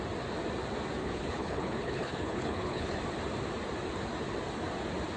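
Steady, even rushing noise of a running fan, unchanging throughout.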